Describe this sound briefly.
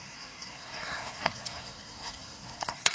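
Handling noises from a multi-tool, its metal bits and a nylon sheath: scattered small clicks and brief rustles of fabric.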